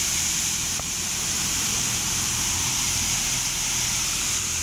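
Touchless car wash gantry on its high-pressure rinse: water jets spraying onto a car with a loud, steady hiss over a low, steady machine hum.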